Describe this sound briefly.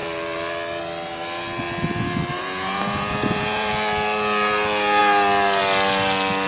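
Saito 82 four-stroke glow engine of a radio-controlled Super Decathlon model airplane running in flight, turning a 13x6 propeller at high revs.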